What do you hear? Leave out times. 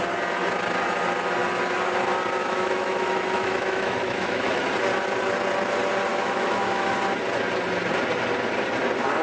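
Spec Miata's four-cylinder engine at racing speed, heard from inside the cockpit, its revs climbing and falling again and again as the driver shifts gears and lifts for corners, with road and wind noise underneath.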